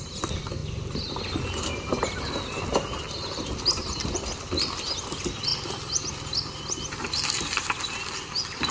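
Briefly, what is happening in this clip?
An SUV towing a kayak trailer pulls slowly away over gravel.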